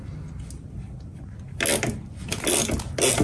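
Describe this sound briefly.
Ratchet wrench clicking on the rear sprocket's nuts.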